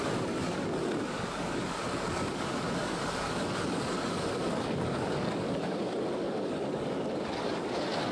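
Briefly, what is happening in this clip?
Excavator on a dredging barge running steadily as it sweeps its bucket through the water like an oar to push the barge along, with water churning around the bucket and wind on the microphone.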